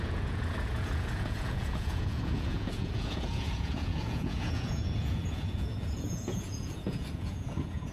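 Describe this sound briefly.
CP Class 450 diesel multiple unit running slowly into the station and past at close range.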